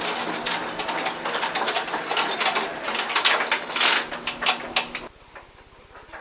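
Power wheelchair driving over a hard floor: a steady motor hum under rapid, irregular clicking and rattling, which stops abruptly about four and a half seconds in, leaving only faint ticks.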